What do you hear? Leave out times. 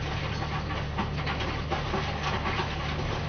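Massey Ferguson tractor engine running steadily under load, heard from inside the cab, over a continuous clatter of stones and soil rattling through the Kivi Pekka stone picker's rotor.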